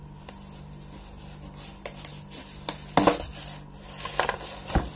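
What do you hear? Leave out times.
A knife cutting and scraping at packing tape on a cardboard box.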